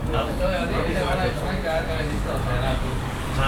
Bratislava, Market at Zilinska Street - Refreshment joint